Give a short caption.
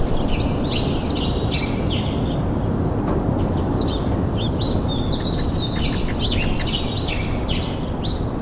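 Many birds chirping and calling together, a dense run of short high chirps that swells and fades, over a steady hiss of outdoor background noise.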